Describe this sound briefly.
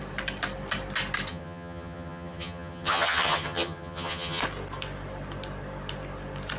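Hands handling paper-crafting supplies on a journal page: scattered light taps and clicks of a glue stick, paper and a plastic sticker packet.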